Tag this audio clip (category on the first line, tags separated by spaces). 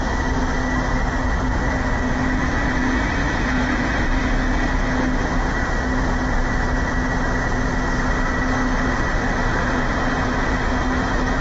Soundscapes > Nature
alice-holt-forest data-to-sound field-recording modified-soundscape natural-soundscape nature phenological-recording raspberry-pi sound-installation soundscape weather-data